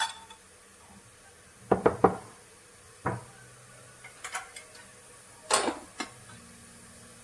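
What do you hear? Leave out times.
A spoon stirring and scraping in a cooking pot in soft, repeated strokes.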